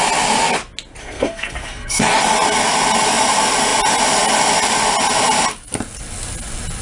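Hand torch flame hissing steadily as it heats a copper pipe fitting for soldering. The hiss drops away about a second in, comes back a second later, and falls away again near six seconds.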